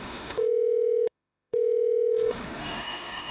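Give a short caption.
A phone call going through: two short bursts of a steady ringback tone.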